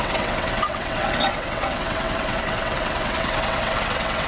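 A vehicle engine idling steadily, with two short knocks about a second and one and a half seconds in.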